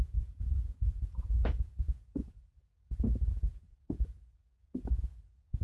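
Irregular low thuds and rumbles from footsteps and handling noise on a handheld phone's microphone, with short quiet gaps between them and one sharper click about one and a half seconds in.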